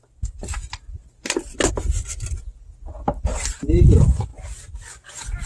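Non-shrink mortar being stirred and scraped with a flat hand tool in a plastic basin: irregular rough, gritty scrapes of wet cement against the tub.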